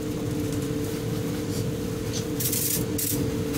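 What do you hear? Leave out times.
Oil paint brush strokes on canvas.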